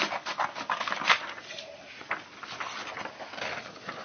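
Scissors snipping through a sheet of paper: a run of short crisp cuts, close together in the first second and a half, then fewer and further apart.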